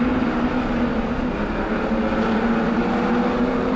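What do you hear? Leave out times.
A pack of street stock race cars running around a dirt speedway oval: their engines blend into a loud, steady drone.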